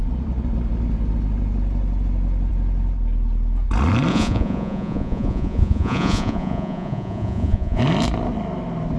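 Chevrolet Camaro SS 1LE's 6.2-litre naturally aspirated LT1 V8 through its factory NPP dual-mode exhaust with the valves held open in sport mode. It idles for about four seconds, then is revved four times in quick blips, each rising sharply and falling back to idle; the exhaust is described as very potent.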